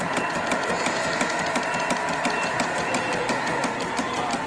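Small live-steam model engines running, with a fast, even ticking of about eight beats a second over a steady hiss.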